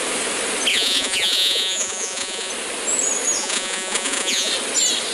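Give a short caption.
Small birds chirping in short, repeated high trills over a steady hiss of background noise.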